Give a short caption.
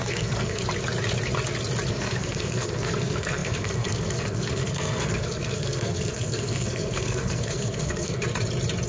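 Starch-coated chicken thigh pieces deep-frying in hot oil: a steady, dense sizzle and crackle of bubbling oil, with a few sharper clicks.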